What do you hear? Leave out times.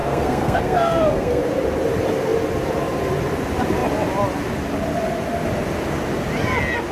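Whitewater rushing around a rapids-ride raft: a loud, steady rush of water, with riders' voices calling out over it now and then.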